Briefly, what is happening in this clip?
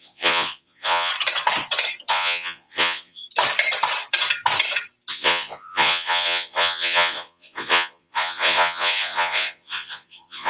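Metal wheelbarrows played as percussion instruments by a group of children: irregular, stop-start metallic clattering and rattling in quick bursts with short breaks between them.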